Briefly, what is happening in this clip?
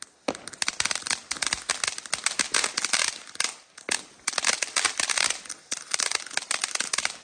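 Small ground fountain firework spraying sparks with a dense run of sharp crackles and pops, firing stage after stage in several spells with brief lulls between.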